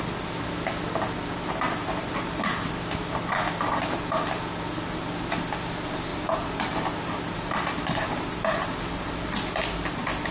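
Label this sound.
screwdriver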